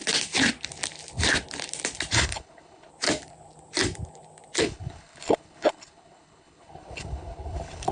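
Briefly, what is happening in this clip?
Hands kneading and stretching a large mass of glossy slime.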